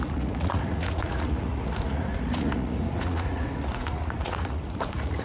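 Footsteps on a woodland path of fallen leaves and bark, heard as irregular sharp clicks and snaps underfoot over a steady low rumble.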